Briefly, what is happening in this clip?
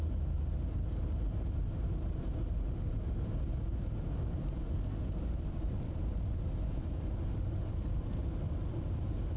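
Jet airliner cabin noise while the plane rolls on the ground.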